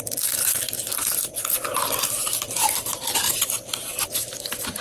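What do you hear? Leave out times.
Glitter slime being handled by hand: runs of sticky clicking and crackling as it is pressed, pulled and squeezed.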